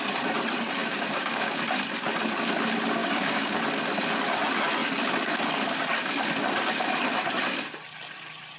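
Exercise bike wheel being pedalled, spinning a homemade permanent-magnet alternator built from a ceiling fan that is held against it: a steady whirring noise that drops off sharply about seven and a half seconds in and then fades as the wheel winds down.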